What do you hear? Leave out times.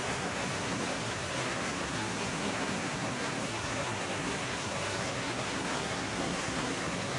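Box Canyon Falls pouring through a narrow rock slot: a loud, steady rush of falling water.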